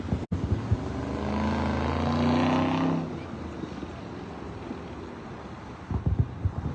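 A car passing on the highway below: its engine note climbs slowly as it swells and fades over about two and a half seconds, with tyre noise. Several short dull thumps near the end, from the distant fireworks.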